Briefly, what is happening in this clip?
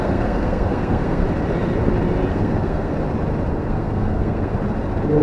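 Nissan 370Z's V6 with a custom exhaust, heard from inside the cabin while driving.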